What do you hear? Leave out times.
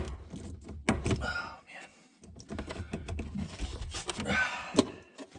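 Hose clamps, rubber fuel hoses and wire connectors being handled and pulled at the top of a car's fuel pump sender assembly: irregular clicks, knocks and rattles.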